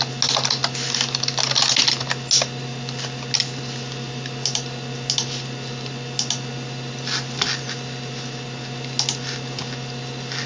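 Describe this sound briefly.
Typing on a computer keyboard.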